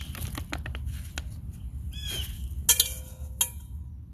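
Handling noise from close to the microphone: light rustling and a few sharp clicks, the loudest two about three seconds in. Two short falling chirps, one at the start and one about two seconds in, over a steady low rumble.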